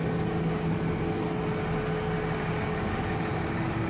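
Fire truck's diesel engine idling, a steady low hum with fixed tones that does not change.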